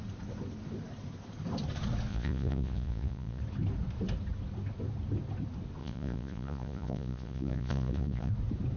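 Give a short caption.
Wind rumbling on the microphone and water lapping against the boat's hull.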